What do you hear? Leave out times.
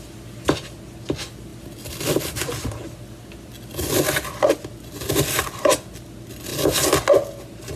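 Chef's knife (Pure Komachi 2) cutting through red onion onto a plastic cutting board.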